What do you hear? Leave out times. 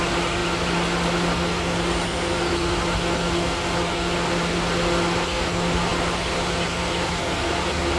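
Steady electrical hum of a subway train standing at the platform.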